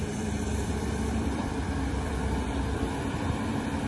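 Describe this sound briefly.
Hitachi ZAXIS 210 excavator's diesel engine running steadily.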